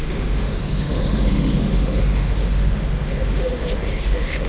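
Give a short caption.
Small metal parts being wiped with a paper towel: rustling and crinkling with a few sharp clicks, while birds chirp in the background.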